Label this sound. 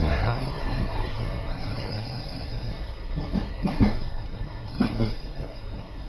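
train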